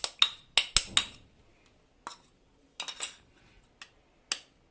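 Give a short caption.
Steel spoon knocking and scraping against a ceramic bowl and a steel mixing bowl as chilli powder is spooned out: a string of sharp clicks and knocks.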